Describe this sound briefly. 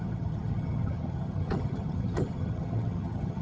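A motorboat's engine running steadily at low speed, a low even hum. Sharp knocks cut through it.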